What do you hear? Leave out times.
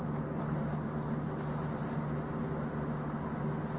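Steady low machine hum at an even level.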